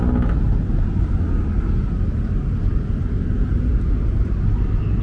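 Steady low rumble of city road traffic heard outdoors.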